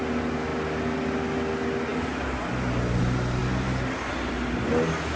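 BMW 335i's N54 twin-turbo straight-six running steadily at low load on a chassis dyno, its note changing for a second or so midway. A steady hum from the dyno's large cooling fan runs beneath it.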